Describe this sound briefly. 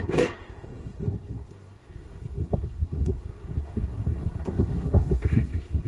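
Clinks and knocks of metal cooking pots and a steel lid.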